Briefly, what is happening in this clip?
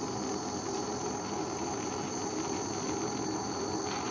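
Handheld gas torch burning steadily, a constant hissing flame directed into a steel crucible to melt silver scrap.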